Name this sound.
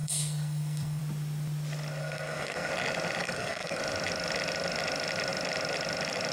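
film camera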